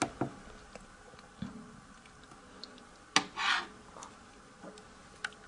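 A few faint, scattered clicks of keys being pressed on a handheld spectrum analyser's keypad, with a short soft rustle about three and a half seconds in.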